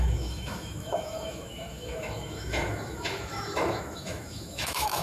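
Mostly quiet, with a few faint short sounds. About five seconds in, a metal spoon scrapes and clicks briefly against a frying pan while stirring spice-coated green chillies.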